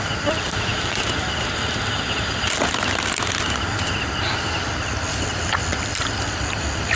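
Rustling and sharp clicks of hands working a woven plastic sack, loudest in a short cluster about two and a half seconds in, over a steady chirping chorus of night insects.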